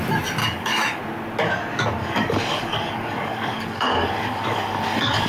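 A metal spoon scraping and clinking against a small metal pan and an aluminium pressure cooker while tempering is added to sambar and stirred in. Sharp knocks come about once a second, the loudest a little over three and a half seconds in.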